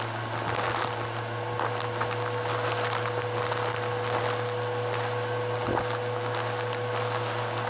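Bissell Purple Helix vacuum running with its dusting brush tool on the hose, sucking up a pile of lint, dust and glitter. A steady motor whine comes with constant crackling and clicking as debris rattles into the brush and hose, with one sharper click about six seconds in.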